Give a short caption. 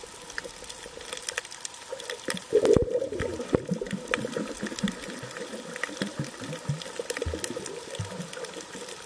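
Underwater sound while snorkeling: muffled water movement, with bubbly swirls now and then and scattered sharp clicks.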